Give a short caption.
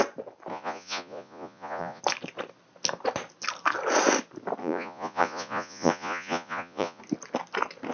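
Close-miked eating of thick fettuccine in a creamy sauce with shrimp: slurping the noodles in and chewing with many small wet mouth clicks.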